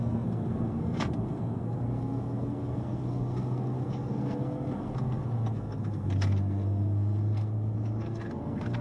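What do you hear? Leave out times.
Honda Civic Type R's turbocharged four-cylinder engine pulling at mid revs, heard from inside the cabin over tyre and road noise.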